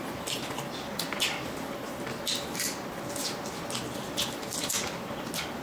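Cooked shrimp being peeled by hand: the shell cracking and snapping off in small, irregular clicks and crackles.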